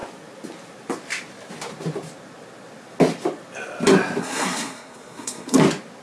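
Someone rummaging through parts and tools in search of a spare piston: scattered light clicks and knocks, a stretch of rustling and scraping just past the middle, and a louder knock near the end.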